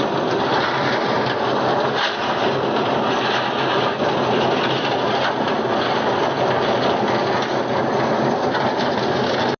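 Drum-type concrete mixer running steadily, its engine and turning drum churning a concrete mix with a constant rattle.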